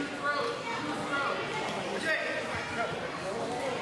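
Several voices overlapping and calling out in a large gymnasium: spectators and coaches shouting over one another.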